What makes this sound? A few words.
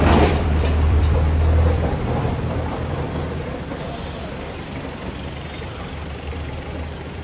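vehicle engine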